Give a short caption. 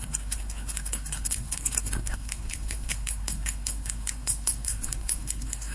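Close-miked ASMR trigger sounds.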